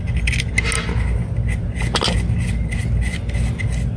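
Small metal carburetor parts being handled and fitted by hand: light rubbing and scraping with scattered small clicks, two of them sharper about one and two seconds in, over a steady low hum.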